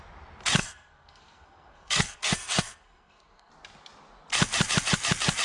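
G&G PCC9 airsoft electric gun firing: a single shot, then three shots about a third of a second apart, then a rapid burst of about ten shots near the end.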